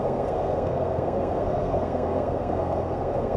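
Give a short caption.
Cessna 172's piston engine and propeller droning steadily, heard from inside the cabin with rushing airflow.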